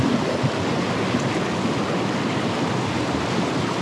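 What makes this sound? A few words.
stream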